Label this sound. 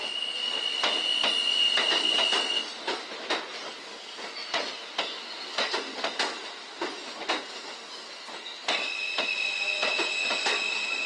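subway train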